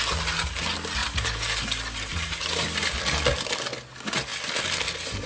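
Grease paper rubbing and scraping around the inside of a metal round cake tin as margarine is wiped over its bottom and sides, with the tin rasping and rattling lightly under the hand. There are brief lulls about four seconds in and again near the end.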